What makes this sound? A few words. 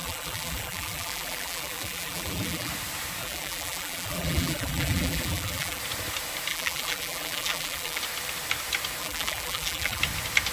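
keyboard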